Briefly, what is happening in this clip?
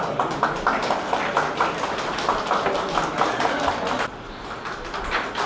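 A small audience clapping in two rounds.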